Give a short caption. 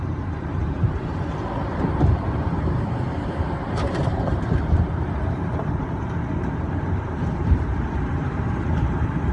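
Car cabin noise from the back seat of a taxi: a steady low rumble of engine and road, growing gradually louder, with a few faint clicks.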